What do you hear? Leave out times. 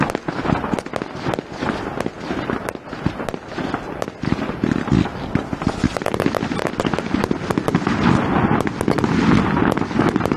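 Fireworks display.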